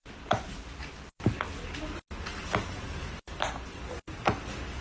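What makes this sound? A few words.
pop-it toy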